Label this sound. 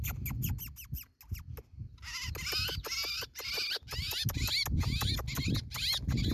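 songbird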